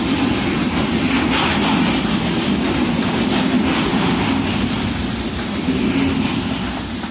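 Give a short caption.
Container freight train's flat wagons rolling past close by: a steady rumble of steel wheels on rail with irregular clacks as the bogies cross rail joints.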